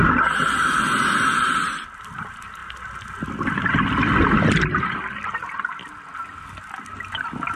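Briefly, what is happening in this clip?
Scuba diver breathing through a regulator underwater: about four slow breaths, each a hissing inhale and a long stretch of bubbling exhaled air.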